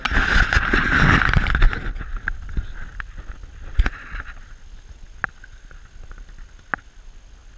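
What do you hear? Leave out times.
Footsteps crunching and rustling through dry forest leaf litter, in three bursts, with scattered sharp clicks and knocks from the camera being handled.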